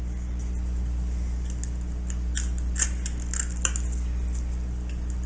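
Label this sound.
handling noise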